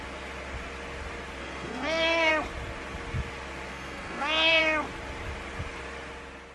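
Domestic cat meowing to get its owner out of bed: a short meow right at the start, then two longer meows about two and a half seconds apart, each rising and then falling in pitch.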